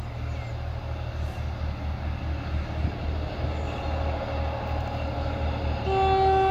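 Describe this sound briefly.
Class 17 'Clayton' diesel locomotive approaching under power, its engine running with a low pulsing beat that grows louder.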